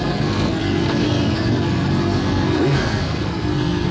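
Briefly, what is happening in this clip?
Sport motorcycle engine heard from on board over wind rush, its note falling steadily as the bike slows from track speed to walking pace.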